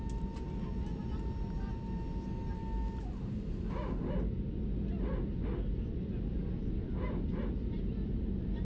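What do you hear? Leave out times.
Steady low rumble of an Airbus A320 cabin during taxi.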